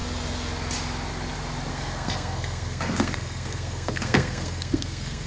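Several short clicks and clunks from a 2003 Toyota Alphard's door locks and electric folding side mirrors, operated with the remote key fob; the loudest comes a little after the middle. A steady low hum runs underneath.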